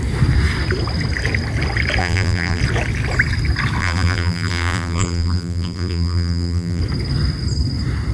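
Small splashes and slurps of Nile tilapia feeding at the pond surface, as scattered short ticks over a low wind rumble on the microphone. A thin, steady high whine runs through it with brief breaks.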